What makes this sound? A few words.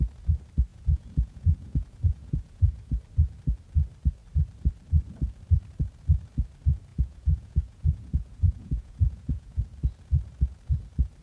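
heartbeat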